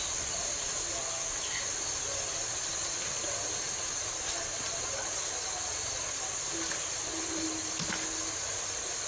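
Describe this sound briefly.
Steady high-pitched chirring of insects.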